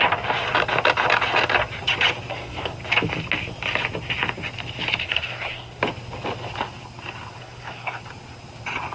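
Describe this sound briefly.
Scissors cutting through a sheet of paper along its folds: a run of crisp snipping and scraping paper sounds.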